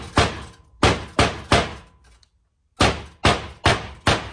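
Claw hammer driving a nail into a sheet of OSB: sharp blows about two to three a second, about five of them, a pause of just over a second, then about five more.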